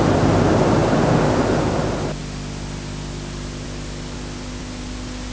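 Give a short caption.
Steady hiss of an old videotape sound track.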